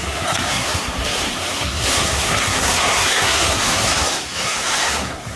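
Wind buffeting the microphone on a sailing boat under way, a steady low rumble under a rushing hiss that swells between about two and four seconds in. A single sharp click sounds about half a second in.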